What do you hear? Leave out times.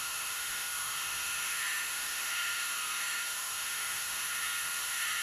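Small electric motor whining steadily as it spins an HO model locomotive wheel against a polishing wheel charged with fine emery polish.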